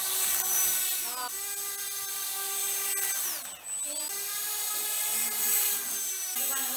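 A 300-class 1600 kV brushless motor spinning a propeller on a LEGO RC buggy: a steady buzzing whine that briefly falls in pitch and loudness a little past the middle, then climbs back.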